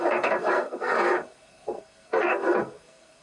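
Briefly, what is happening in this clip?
Metal parts of a small fish-feed pelleting machine rubbing and grating as it is handled and its belt pulley turned by hand.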